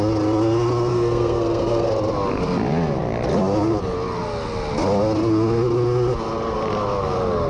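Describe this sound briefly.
Honda ATC250R's two-stroke single-cylinder engine running hard under race load, its pitch rising and falling again and again as the throttle is worked through the corners and straights.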